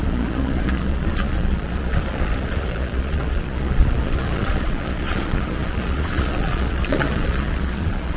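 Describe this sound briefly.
Steady outdoor lakeside ambience: a low rumble with a faint engine-like hum through the first two-thirds, and a few light knocks.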